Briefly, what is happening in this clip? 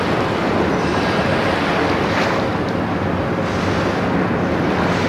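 Wind rushing steadily over the microphone.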